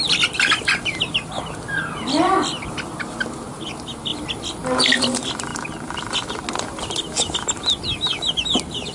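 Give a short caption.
Flock of young free-range village chickens cheeping continually with many short, high peeps.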